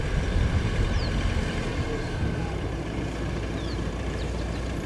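A vehicle engine running with a steady low rumble, with a few short, high, falling chirps above it.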